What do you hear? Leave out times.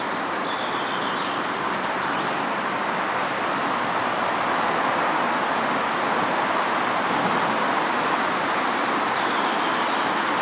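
Steady outdoor rushing noise, even and unbroken, with a few faint bird chirps now and then.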